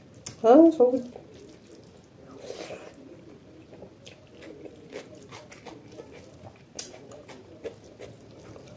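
Close-up eating sounds of a person eating rice and curry by hand: soft wet chewing and mouth clicks scattered throughout. About half a second in there is a brief, louder vocal sound, and there are soft noises of fingers mixing rice on a steel plate.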